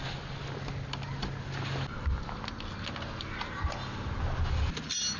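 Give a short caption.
Tent poles being fitted to a Coleman Sundome dome tent: pole tips pushed into the corner rings and clips hooked onto the poles, giving a run of small scattered clicks and handling noise.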